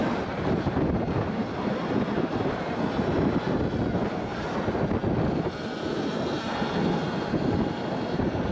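Loud, unsteady wind rush buffeting the microphone while riding a Sur-Ron electric dirt bike.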